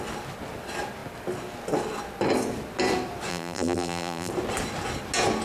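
Spatula scraping and tapping against a stainless steel frying pan as chopped shrimp paste dry-roasts in it without oil: several short, faint scrapes and clicks.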